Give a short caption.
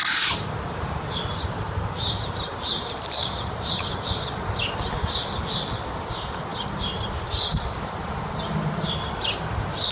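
Small birds chirping over and over in the background.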